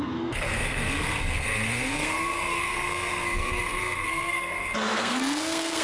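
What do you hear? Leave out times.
Drift cars, a Mazda RX-7 and a BMW E21, sliding under power: engines revving up and down as the throttle is worked, with tyre squeal.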